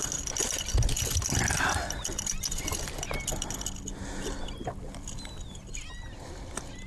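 A speckled trout is swung aboard a fishing boat and handled, with rattling and clicking from the fish, line and tackle and a single heavy thump just before a second in. Quieter clicks and handling noise follow.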